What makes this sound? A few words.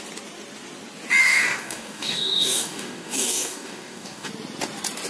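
crow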